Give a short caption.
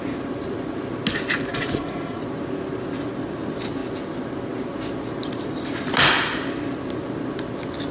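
Kitchen knife slicing and scraping aloe vera leaves on a cutting board: scattered light cutting clicks and scrapes.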